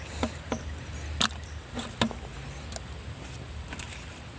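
A few sharp, light knocks and clicks as an eel trap tube is handled and tipped out over a plastic bucket of live eels, over a faint low hum.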